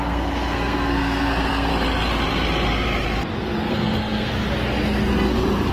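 Motor vehicle engines and road traffic: a steady hum with a low rumble underneath. The sound changes abruptly about three and a half seconds in.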